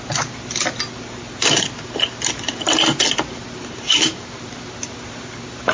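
Irregular light clicks and taps of small hard objects being handled, about a dozen, busiest a little past the middle.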